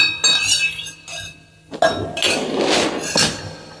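Steel spoon clinking against a steel mixer-grinder jar and scraping as curd is spooned into it: a few ringing clinks in the first second, then a longer scrape about halfway through that ends in another clink.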